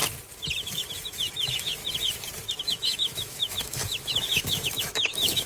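Young chicks peeping nonstop in a brooder: many short, high, falling peeps from several birds overlapping.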